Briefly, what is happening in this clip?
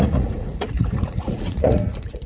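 Fyke net being hauled hand over hand into a small boat: water splashing and dripping off the mesh, with frequent irregular knocks as the hoops and net hit the side of the boat.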